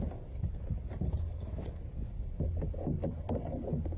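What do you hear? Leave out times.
Fishing rods and tackle being handled in a small boat: irregular clicks and knocks over a steady low rumble of wind on the microphone.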